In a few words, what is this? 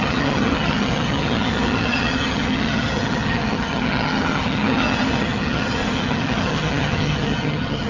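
freight train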